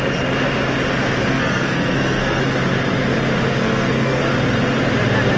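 Light aircraft engine droning steadily in flight, with a constant low hum over airflow noise, heard from inside the cabin.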